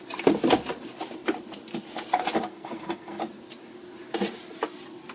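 Scattered light clicks and knocks of a plastic drain-cleaner bottle being picked up and handled, over a faint steady hum.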